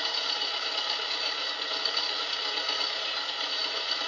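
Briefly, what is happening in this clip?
Recording of a car engine idling with a noisy, worn timing chain that needs a new chain and tensioner. It is a steady mechanical clatter with little bass, played back from a flexi-disc through a small vintage portable record player.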